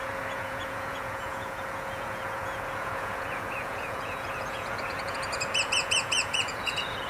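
Birds calling over a steady background hiss: faint scattered calls from about halfway through, then a quick run of about six high, piping notes near the end.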